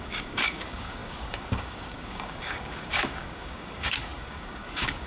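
A fillet knife cutting through a tilefish on a cleaning table: about half a dozen short, sharp scraping sounds at irregular intervals, over a low steady background rumble.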